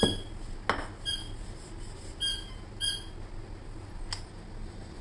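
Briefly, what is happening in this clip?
Metal spoon knocking and clinking against a cooking pan while mixing boiled potatoes into the samosa masala.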